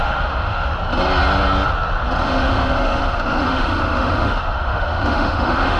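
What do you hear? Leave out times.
Motocross bike engine revving, its pitch rising and falling several times as the throttle is worked, over a constant heavy rumble.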